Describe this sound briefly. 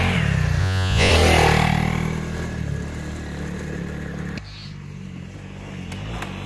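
Motorcycle engine running while riding.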